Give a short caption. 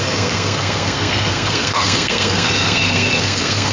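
Pieces of arbi (taro root) shallow-frying in hot oil in a small kadhai: a steady sizzle, with a few short clicks of a metal spatula against the pan.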